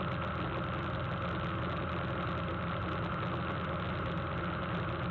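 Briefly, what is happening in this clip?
Suzuki GSX750F motorcycle's inline-four engine running at a steady speed while riding along a road, a loud, even drone with no revving.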